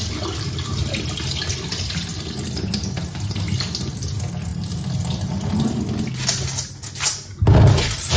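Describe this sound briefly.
Short-grain sushi rice being rinsed by hand in water in a stainless steel bowl at a sink, a steady watery swishing.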